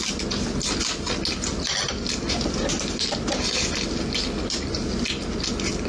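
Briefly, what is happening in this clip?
Close-up eating sounds of braised pig tails: irregular wet smacks, sucks and clicks of lips and mouths as the sticky, collagen-rich skin and meat are bitten and pulled off the bones.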